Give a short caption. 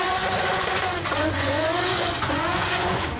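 800 hp turbocharged BMW E36 drift car at full throttle, its engine revving up again and again with deep dips in revs between slides, and its rear tyres squealing as it drifts.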